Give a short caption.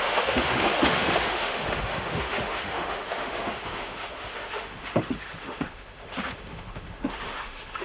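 Water sloshing and lapping, with irregular sharp knocks, swelling and easing off in slow waves.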